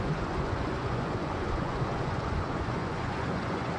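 Mountain stream flowing over a rocky bed: a steady rush of running water.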